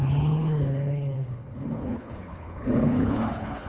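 Two C7 Corvette V8 engines pulling away one after the other. The first rises slightly in pitch and fades, and a second car accelerates more loudly about three seconds in.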